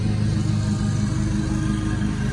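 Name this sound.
lawn mower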